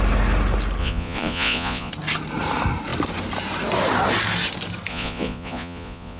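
Car keys jangling, with scattered sharp clicks and knocks as the ignition key is handled and turned. A low steady hum stops about half a second in.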